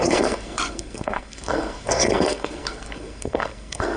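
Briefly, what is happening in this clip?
Close-miked eating sounds.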